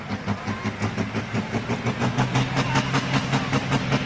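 Super Sport class pulling tractor's single-turbo diesel engine, rated at about 1500 PS, running hard under load on a pull. It has a rapid, even pulsing of about seven beats a second and grows steadily louder.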